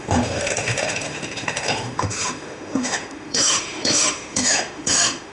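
Steel cooking vessels and a metal utensil clinking and scraping, with four sharp clinks about half a second apart in the second half.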